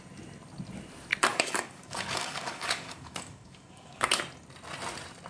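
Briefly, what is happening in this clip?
Crab pieces being handled in a steel plate of water.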